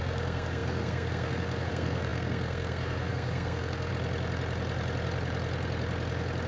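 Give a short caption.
A Cessna 140's four-cylinder Continental engine and propeller running at a steady, unchanging pitch in level flight.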